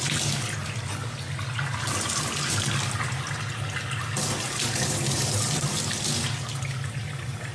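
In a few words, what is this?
faucet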